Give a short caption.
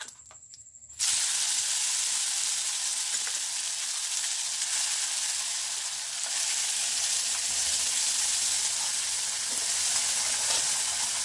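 Wet ground chilli-onion paste dropped into hot oil in a pan.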